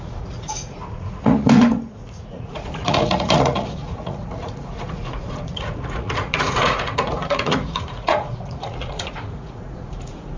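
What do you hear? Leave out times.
Irregular clicks, knocks and scrapes of plastic parts and pliers as a toilet cistern's fill valve is taken apart by hand to swap its rubber washer.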